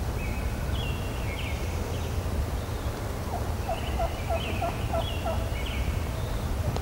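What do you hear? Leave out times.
Wild turkeys calling faintly.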